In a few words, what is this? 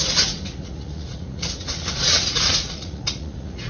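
plastic gloves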